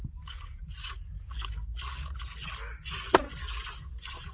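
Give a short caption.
Cow being milked by hand into a plastic bowl.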